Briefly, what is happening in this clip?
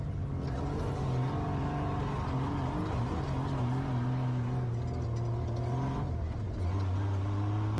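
An off-road race vehicle's engine running hard, its revs rising and falling in steps as it drives the course.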